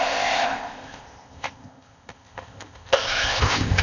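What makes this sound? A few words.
engine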